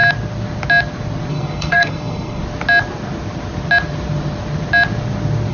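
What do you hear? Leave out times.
Nokia 918 analog mobile phone's keypad beeps: short, identical beeps, one per keypress, some single and some in quick runs of three to six, as its menus are stepped through. A few sharp clicks and a faint steady tone sit underneath.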